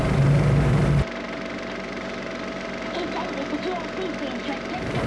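Steady low hum of a Philips DP70 projector running, cut off abruptly about half a second in, leaving a much fainter bed with a thin steady tone until the hum returns near the end.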